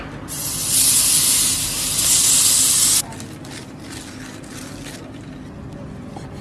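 Hot ribbed contact grill hissing and sizzling with steam as a sandwich toasts on it, loud for about three seconds and then cutting off abruptly. Faint knife taps on a wooden cutting board follow.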